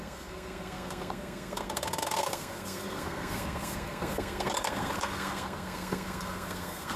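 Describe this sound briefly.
A Jeep's engine running at low speed as it crawls over a rutted, rocky dirt trail, a steady low hum with scattered knocks and rattles from the body and suspension over the bumps.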